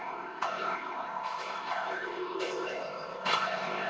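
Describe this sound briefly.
Peal of five Ambrosian-system church bells tuned E, F♯, G♯, A and B, swung full circle so that they strike again and again in overlapping strokes, each stroke ringing on as the next comes in.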